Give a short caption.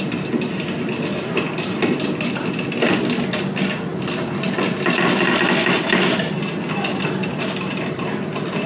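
Scattered metallic clinks and knocks as the metal stand rods of a ripple tank are fitted and screwed into its frame by hand.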